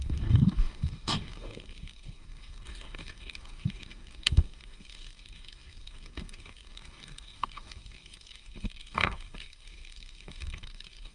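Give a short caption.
Muffled underwater sound recorded by a diver's camera.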